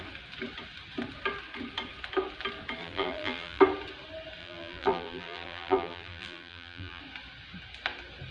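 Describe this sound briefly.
Chopped onions frying in hot oil in a pot.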